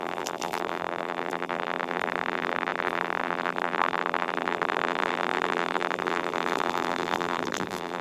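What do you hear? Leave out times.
Steady road traffic noise: a continuous even rush.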